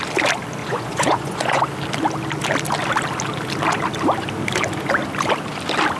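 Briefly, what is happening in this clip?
Black bear wading through a shallow stream.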